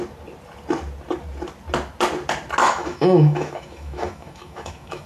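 Someone chewing a mouthful of milk-soaked Oreo and banana: a run of wet mouth clicks and lip smacks, the sharpest nearly three seconds in, with a short low hum just after.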